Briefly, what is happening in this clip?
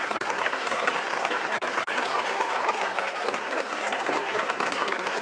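Concert audience applauding, with loud, dense, steady clapping.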